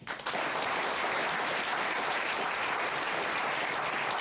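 A studio audience applauding: a few first claps, then full clapping within half a second that stays steady.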